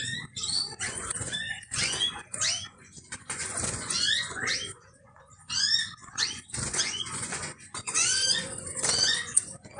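Domestic canaries calling in a cage: runs of short chirps that swoop up and down in pitch, with a brief lull about halfway through, mixed with wing flutters.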